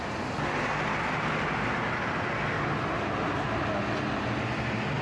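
Steady roar of a Boeing 777's jet engines: a dense rushing noise over a low hum, turning suddenly louder less than half a second in and holding there.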